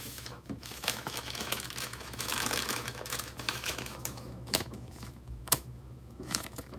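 Thin clear plastic card sleeve crinkling and rustling as it is handled and a trading card is slid into it, loudest in the middle, then a few sharp light ticks and clicks.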